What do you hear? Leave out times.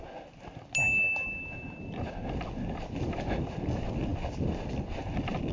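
Footsteps through dry leaf litter and undergrowth on a forest floor: light scattered steps.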